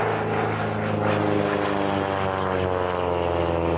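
Piper PA-46 single-engine propeller aircraft making a low pass, its engine and propeller drone falling in pitch as it goes by.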